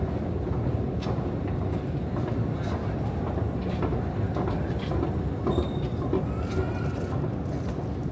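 Subway escalator running: a steady low mechanical rumble with scattered light clicks.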